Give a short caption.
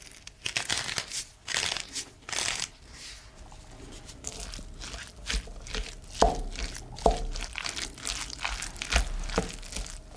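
A wooden spoon mashing and stirring chopped boiled egg with mayonnaise in a glass bowl, in irregular wet squishing and scraping strokes.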